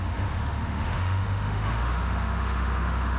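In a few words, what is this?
tractor engine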